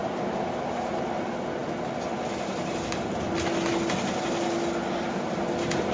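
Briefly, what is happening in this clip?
Cabin noise inside a BYD electric bus under way.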